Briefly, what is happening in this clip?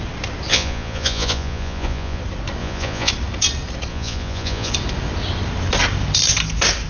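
AceLife aluminum folding camping table being folded up: irregular sharp metallic clicks and clanks as the legs are folded in and the tabletop is closed.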